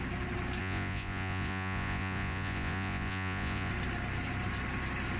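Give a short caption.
Shaktiman tractor-mounted rotary tiller running in soil, driven off the tractor's PTO: a steady mechanical rumble of engine and spinning blades.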